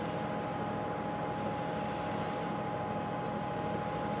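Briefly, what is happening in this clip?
Vintage S-class and B-class diesel-electric locomotives running under heavy load as they slowly haul a loaded grain train up a steep grade.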